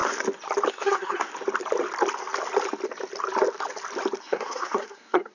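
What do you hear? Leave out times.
Soapy water sloshing and splashing in a plastic bucket as it is stirred hard with a black-handled implement.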